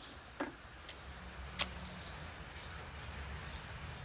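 Firewood sticks knocking against a rusty steel grill stove as they are pushed into its firebox: a dull knock just over half a second in and a sharp click a little under two seconds in, over a low steady rumble.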